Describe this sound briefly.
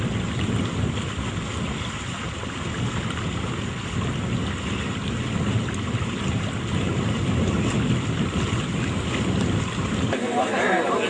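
Wind buffeting the microphone: a steady low rumble with no clear rhythm.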